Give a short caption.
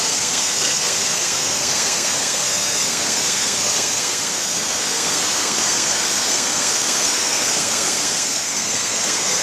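High Force waterfall on the River Tees in full spate, its heavy brown water making a loud, steady rush as it plunges into the gorge.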